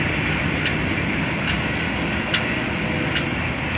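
A sharp, regular ticking, about one tick every 0.85 seconds, over a steady low rumble.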